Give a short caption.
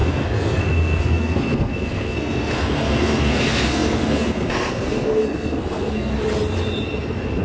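Double-stack container well cars rolling past on a curve, steel wheels running over the rails.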